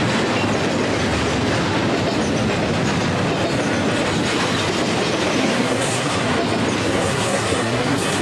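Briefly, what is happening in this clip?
Kansas City Southern freight locomotive's air horn sounding a multi-tone chord.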